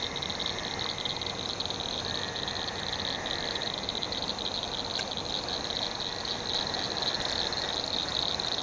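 Frogs calling in a steady night chorus, a high, rapidly pulsing trill.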